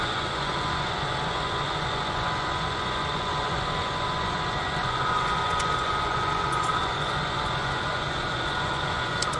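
Drill press running as a spiral tap is power-driven into a steel flat bar, a steady whine with a low hum under it. The whine grows a little louder about halfway through and stops shortly before the end.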